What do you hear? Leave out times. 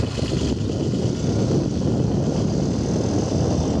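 Loud, gusty wind rumble on the microphone, mixed with the running of a moving vehicle.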